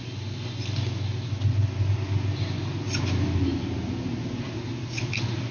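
Scissors snipping through the curly hair of a lace front wig: a few faint, short, sharp cuts spread out, the loudest about two and a half seconds in and near the end.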